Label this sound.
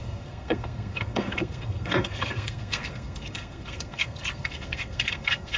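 ratchet wrench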